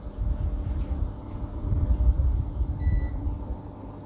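Low, steady rumble of room noise with a faint hum, and a short high beep about two and a half seconds in.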